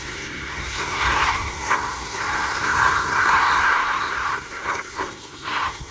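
Garden hose spray nozzle spraying water into a bucket of hay cubes: a steady hiss of spraying water with a few faint knocks.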